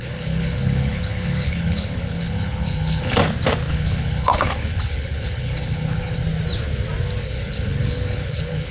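Small metal engine parts clicking against each other as they are handled, in two pairs of sharp clicks a few seconds apart, over a steady low background rumble and faint bird calls.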